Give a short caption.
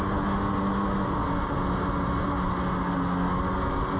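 Snowmobile engine running at a steady speed while riding: an even, held drone over a constant rumble.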